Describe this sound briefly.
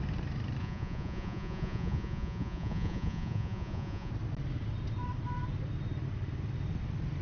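Suzuki GSX-R150's single-cylinder engine running on the move, under steady wind and road noise, amid surrounding motorbike and car traffic.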